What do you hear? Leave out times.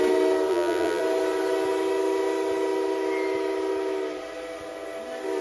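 Many steam traction engine whistles blowing at once in a dense chord of overlapping steady tones.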